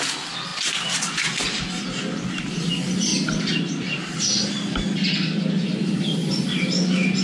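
Small birds chirping and tweeting, with a few clicks near the start and a low steady hum underneath from about two and a half seconds in.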